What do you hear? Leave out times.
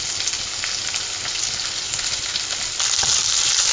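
Chopped onion, green chillies, ginger and garlic sizzling in hot oil in a non-stick kadai, with the occasional scrape of a silicone spatula stirring them.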